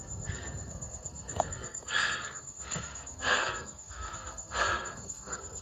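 A hiker breathing hard, with three heavy breaths out a little over a second apart, out of breath from the long uphill climb.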